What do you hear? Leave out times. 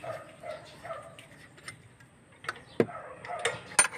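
Scattered sharp metallic clicks and clinks of hand tools and loose metal parts on the engine top as the servo and its bracket are worked loose.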